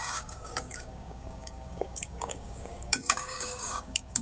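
Eating sounds: a metal spoon clicking and scraping in a plastic bowl of champorado, with chewing between the clicks.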